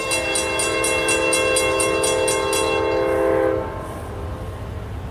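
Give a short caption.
Amtrak Auto Train locomotive horn sounding for a grade crossing in the standard pattern: long, long, short, long.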